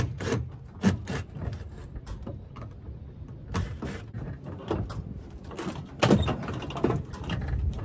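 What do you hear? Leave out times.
Wind rumbling on the microphone, with irregular clicks, knocks and clatter from hand work on a pop-up camper's metal roof corner as a cover is taken off.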